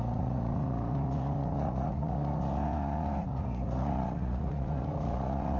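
Harley-Davidson bagger's V-twin engine under way, its pitch climbing as it pulls and dropping back three times as it shifts up through the gears.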